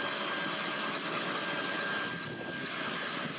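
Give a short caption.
Intermeshing-rotor helicopter running on the ground with its rotors turning.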